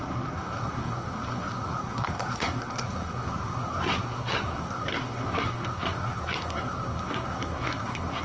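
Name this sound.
chewing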